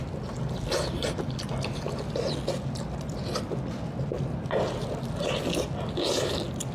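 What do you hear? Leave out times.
Close-miked eating sounds: wet chewing, lip smacking and slurping of chili-oil-soaked pork intestine, coming in irregular short bursts.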